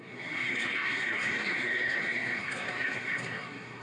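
Keg-A-Droid robot base's electric drive motors whining steadily as the robot turns in place. The whine fades out after about three seconds.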